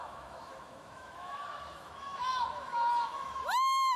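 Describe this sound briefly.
Crowd cheering on swimmers during a race.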